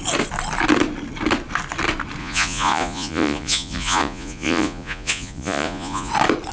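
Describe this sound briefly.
A person chewing ice with the mouth closed.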